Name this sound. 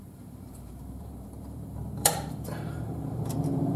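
brake pedal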